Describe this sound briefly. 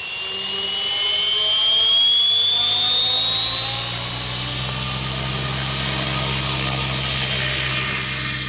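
Radio-controlled model helicopter spooling up.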